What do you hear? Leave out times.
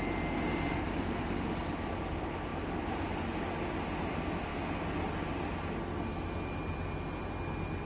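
Diesel railcar's engine idling while the train stands at the platform, a steady low hum heard from inside the car.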